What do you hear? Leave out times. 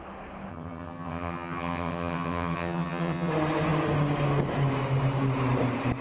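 A formation of Pilatus PC-9/A single-engine turboprop trainers flying overhead.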